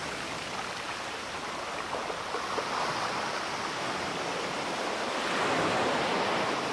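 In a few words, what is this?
sea waves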